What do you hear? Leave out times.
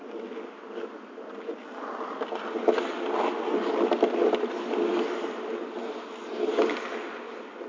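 Ice hockey play.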